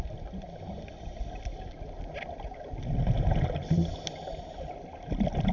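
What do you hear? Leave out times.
A scuba diver breathing through a regulator, heard underwater.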